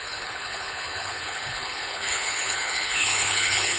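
A hand-held tool working on the truck's front end, making a steady scratchy hiss that grows louder about two seconds in.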